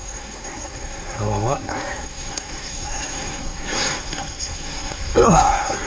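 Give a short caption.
Steady footsteps of a walker on a soft dirt woodland path, close to the microphone, with other people talking quietly in the background.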